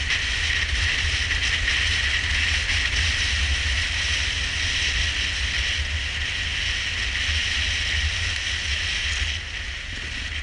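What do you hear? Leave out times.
Motorcycle riding along, with heavy wind buffeting on the microphone over the engine and road noise throughout.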